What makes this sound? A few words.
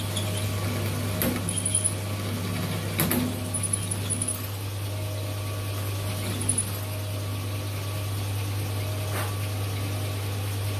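drill press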